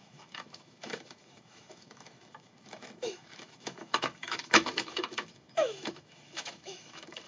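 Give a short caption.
Scattered clicks, knocks and rattles of plastic and rubber engine parts being handled: the air filter box and intake ducting being unclipped and lifted out of a Mazda RX-8's engine bay.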